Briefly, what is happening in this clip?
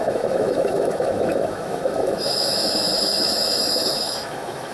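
Underwater sound of a scuba diver breathing through a regulator.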